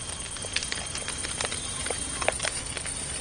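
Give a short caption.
Young wild boar feeding and moving about on the ground below.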